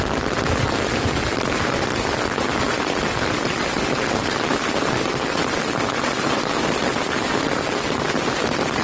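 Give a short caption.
Steady rain falling: an even hiss dotted with many close individual drops ticking.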